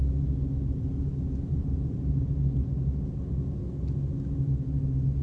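A low, steady droning rumble with two held low tones.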